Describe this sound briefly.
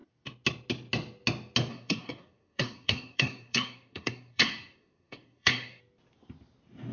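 Ball-peen hammer striking a wooden block laid on a Land Rover Series 3 gearbox casing to drive parts home.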